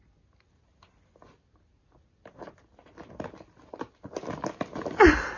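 Brown kraft wrapping paper rustling and crinkling in scattered, growing bursts as a cat paws and bites at a wrapped present. A short voice-like sound, the loudest thing, comes near the end.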